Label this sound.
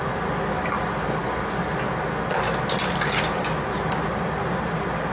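canning lids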